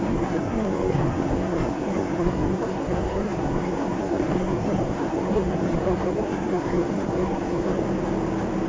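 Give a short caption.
City bus stationary with its engine idling, heard from inside the cabin: a steady hum and drone with no change in pitch.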